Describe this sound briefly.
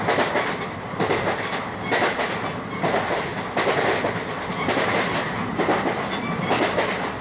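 Passenger coach wheels running over the rail joints at speed, a steady rhythmic clickety-clack over a continuous track rumble, heard from an open coach doorway.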